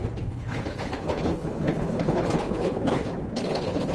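Train running on the rails, a steady rumble with irregular clatter.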